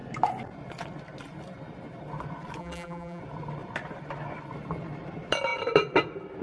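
Light clinks of a metal mesh strainer and bamboo shoot strips against glass cookware. Near the end a glass lid is set onto a glass pot with a loud ringing clink, the loudest sound.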